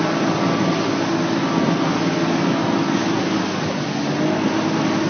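Boat engine running steadily under way, with water splashing along the hull.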